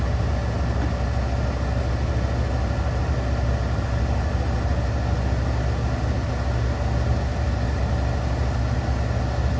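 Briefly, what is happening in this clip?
School bus engine idling steadily while parked, a constant low hum with a faint steady whine above it.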